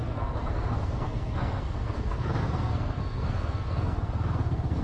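Honda motorcycle's engine running steadily while riding, its firing pulses heard as a fast, even low throb under road noise.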